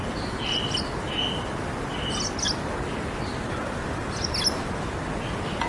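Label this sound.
parakeet chick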